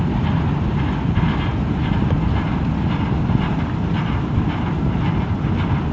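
Flatcars of a slow-moving Union Pacific work train rolling past: a steady low rumble of steel wheels on rail with light, irregular clicks.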